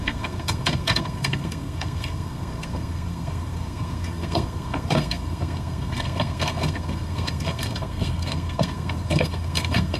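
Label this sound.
cordless drill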